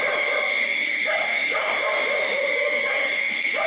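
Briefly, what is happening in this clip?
Young puppies whimpering and whining in a string of short calls.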